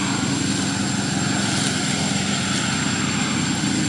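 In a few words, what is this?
engine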